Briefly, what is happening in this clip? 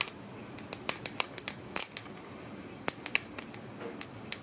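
Mustard, fenugreek and fennel seeds and curry leaves crackling in a little hot oil in a frying pan as the oil heats up. Scattered, irregular pops over a faint hiss.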